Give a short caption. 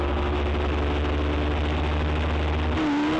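Promocional 850 race car's engine heard from the onboard camera.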